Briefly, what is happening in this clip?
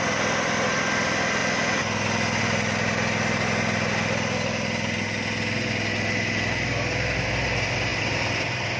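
Stanley hydraulic power unit's engine started with the ignition key.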